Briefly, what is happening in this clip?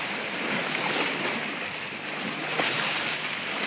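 Sea water rushing along the bow of a moving boat, a steady wash with a few brief louder splashes.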